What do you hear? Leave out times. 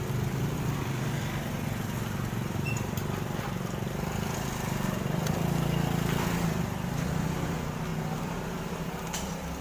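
An engine running steadily with a low hum, its level swelling and easing.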